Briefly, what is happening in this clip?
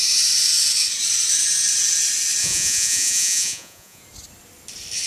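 Small robot's drive servo motors whirring in a high-pitched, hissy drone that stops and starts several times as the robot is driven in short moves.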